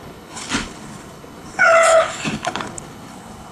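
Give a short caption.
Domestic tabby cat meowing for its breakfast.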